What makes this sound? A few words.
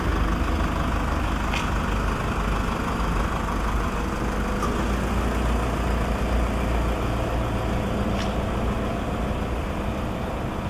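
city ambience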